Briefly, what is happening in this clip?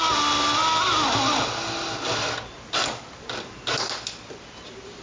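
Power drill driving a wood screw into a plastic tape dispenser.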